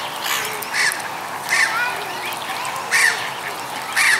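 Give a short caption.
Mute swan cygnets peeping.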